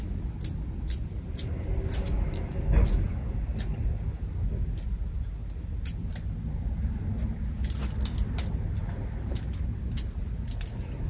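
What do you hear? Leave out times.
Thinning shears snipping through hair, short crisp snips coming intermittently and sometimes in quick runs, as weight is cut out of the hair behind the ears.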